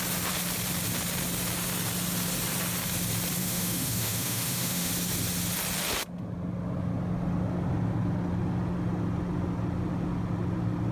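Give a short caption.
Steady hiss of air in a paint spray booth over a constant motor hum.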